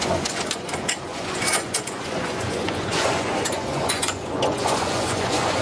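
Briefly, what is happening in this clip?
Irregular metal clicks and rattles from a sailboat's lifeline gate fittings being handled, over a steady rushing noise.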